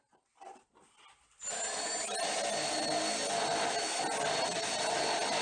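Cordless drill with a twist bit running steadily at speed, drilling holes through a plastic toilet paper holder. It starts about two seconds in after a few faint handling clicks, with a thin high whine over the motor noise.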